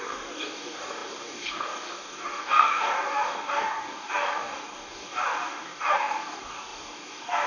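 Running hounds baying: a string of short, pitched yelps starting about two and a half seconds in, roughly eight in all. The baying is the sign that the hounds are on a roe deer's scent.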